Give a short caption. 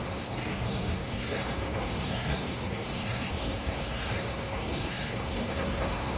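Steady, high-pitched shrilling of autumn crickets and other insects, with faint small bird chirps.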